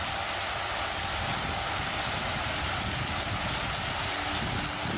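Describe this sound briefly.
Water pouring in steady columns from overhead spouts and splashing into a pond, a continuous rush of falling water.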